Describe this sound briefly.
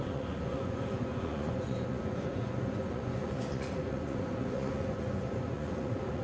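Turbocharged 2.0-litre four-cylinder engine of a VW GTI idling steadily, heard from under the car at the exhaust.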